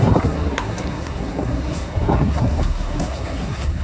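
Pickup truck's engine running as it pulls away towing a car trailer, with wind buffeting the microphone.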